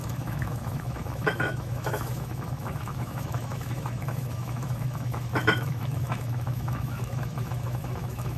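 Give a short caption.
Chicken and potato stew bubbling at a steady simmer in a wok, over a steady low hum.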